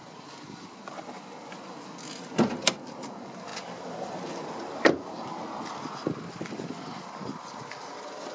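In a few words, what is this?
car engine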